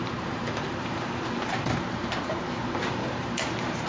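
A few light, sharp clicks and taps from handling a small nail-product bottle and its brush, the clearest about two seconds in and again near the end, over steady room hiss.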